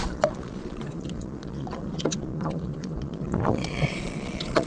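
Water lapping and splashing against the side of a paddleboard while a caught fish is held in the water and handled, with scattered light clicks and one sharp knock near the end.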